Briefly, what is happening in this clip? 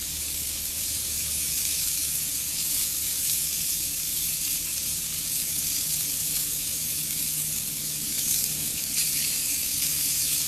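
Burger patties sizzling on a cast iron griddle over a wood fire: a steady frying hiss with a few faint pops.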